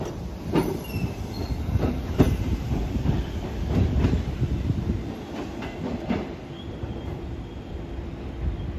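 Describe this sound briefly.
A New York City subway train of R68-series cars pulling out and running away along the track. It rumbles, with irregular clacks as its wheels cross rail joints and a faint squeal of wheels on rail.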